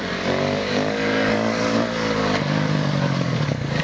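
Dirt bike engine revving, its pitch climbing through the first second, holding, then dropping about two and a half seconds in and running on steadily at a lower pitch.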